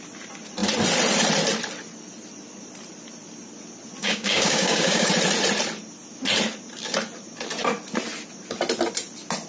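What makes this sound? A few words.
sewing machine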